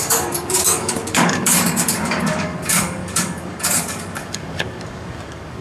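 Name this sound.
pet cage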